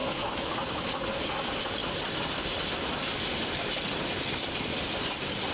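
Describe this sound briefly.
A train of wooden goods wagons rolls past close by with a dense wheel clatter on the rails. After a cut, a Victorian Railways J class steam locomotive works a load train past, its wagons clattering along behind it.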